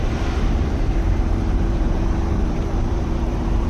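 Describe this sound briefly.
An engine running steadily: a low rumble with a steady hum.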